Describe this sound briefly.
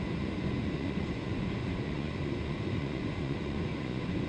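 Cabin noise inside a Boeing 737 descending on approach to land: a steady rumble of the jet engines and rushing air, with a faint steady whine on top.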